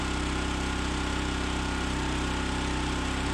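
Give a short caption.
Steam jenny (steam cleaner) running: a steady engine drone under a continuous hiss.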